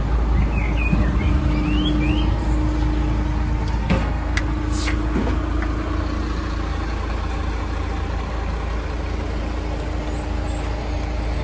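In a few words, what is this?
rumble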